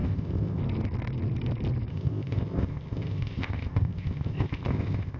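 Speedboat engine running hard at speed, loud and steady, with wind buffeting the microphone.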